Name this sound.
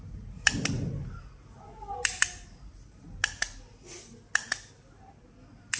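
button panel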